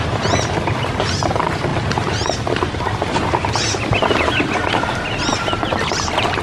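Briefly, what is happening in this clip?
A group of ducklings peeping.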